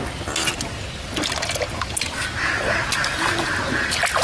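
Bare hands squelching and splashing through wet mud and shallow muddy water, with a scatter of short wet clicks and slaps.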